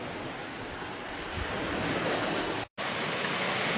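Steady rushing of small waves on the shore, mixed with wind on the microphone. The sound cuts out for an instant about three seconds in.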